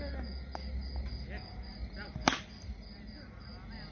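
A single sharp crack about two and a half seconds in: a wooden cricket bat striking a plastic ball, over faint background voices.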